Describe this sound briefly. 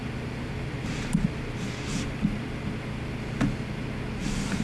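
A few scattered clicks of a computer keyboard and mouse over faint room noise.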